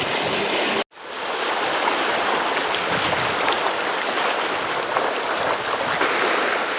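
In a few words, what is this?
water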